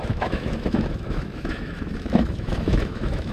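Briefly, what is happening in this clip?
Mountain bike ridden down rough forest singletrack: steady tyre noise on dirt and roots, with frequent sharp knocks and rattles from the bike over bumps and a low rumble underneath.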